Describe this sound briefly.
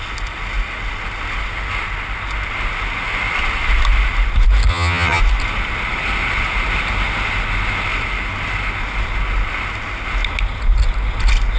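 Helmet-camera riding noise from a Trek Session 8 downhill mountain bike descending a dirt trail: wind rushing over the microphone and tyres rolling on dirt, with a low rumble and scattered thumps and rattles from the bike over bumps.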